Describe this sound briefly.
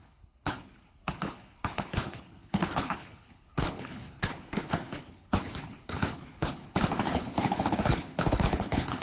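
Rifle gunfire from a staged reenactment shootout, presumably blanks: many sharp shots fired at irregular intervals, some in quick clusters.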